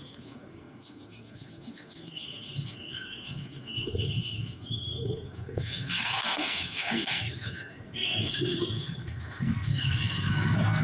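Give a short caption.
Graphite pencil scratching on notebook paper in quick strokes as a diagram is shaded and a word lettered.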